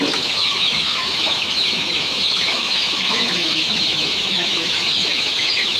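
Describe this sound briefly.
A large flock of young chickens in a crowded poultry house peeping continuously in a dense, high-pitched chorus of overlapping short calls.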